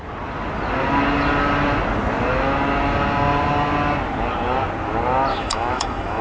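Electric freight train approaching on a tight curve, with several steady high whining tones over a low rumble that turn into wavering glides in the last couple of seconds. Two sharp clicks come close together about a second before the end.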